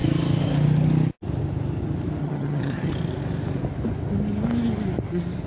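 Motorcycle engine running steadily while riding along a road, with road noise under it. The sound drops out for a split second about a second in.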